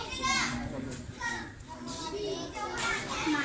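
Children's voices: many kids talking and calling out at once, with high-pitched overlapping chatter.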